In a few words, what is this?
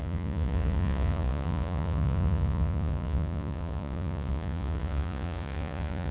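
wind noise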